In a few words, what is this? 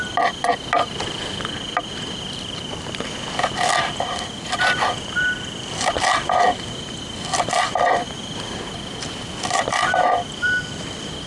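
knife chopping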